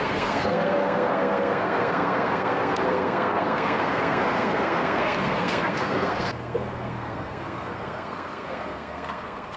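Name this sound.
traffic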